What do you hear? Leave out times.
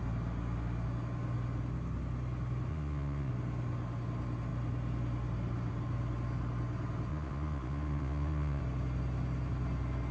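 Ford TW-5 tractor's six-cylinder turbo diesel engine running at a steady speed as the tractor drives, heard from inside the closed cab, with a constant low hum.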